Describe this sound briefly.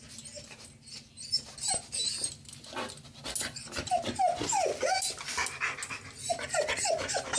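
Goldendoodle whining at a closed door: short, high, falling whimpers in two runs.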